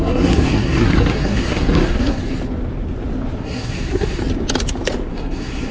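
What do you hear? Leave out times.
Mountain bike rolling along a dirt trail, heard from an action camera on the rider: wind rushes over the microphone with a deep rumble, over tyre noise from the trail.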